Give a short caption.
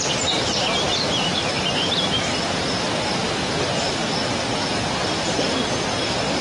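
Steady high chorus of crickets at dusk.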